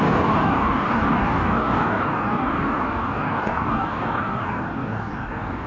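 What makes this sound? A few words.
vehicle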